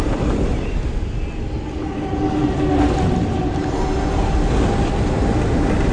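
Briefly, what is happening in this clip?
Fabbri Booster thrill ride spinning, its drive hum swelling and fading in a repeating cycle over a heavy low rumble of rushing air on the microphone.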